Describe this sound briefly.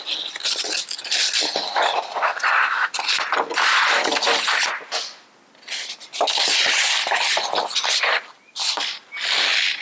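Paper pages of a printed booklet being flipped through by hand: a run of rustles and crinkles with short pauses between turns.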